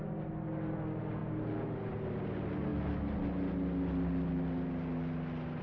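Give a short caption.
Airplane flying overhead.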